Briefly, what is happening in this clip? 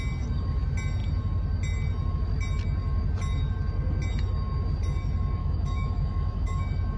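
Diesel locomotive running in the distance as it begins to pull forward, a steady low rumble.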